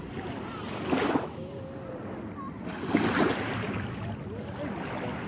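Small sea waves lapping on a sandy shore: two short washes of surf about a second and three seconds in, over a steady wash of water, with faint distant voices.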